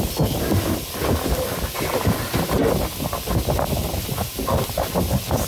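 Metal takoyaki pick tapping and scraping against a takoyaki pan as the balls are turned: a quick, uneven run of small clicks with one sharper knock about two and a half seconds in, over a low background rumble.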